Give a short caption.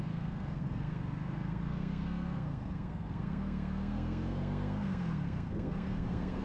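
Vitacci XMT 250 motorcycle engine heard from the saddle.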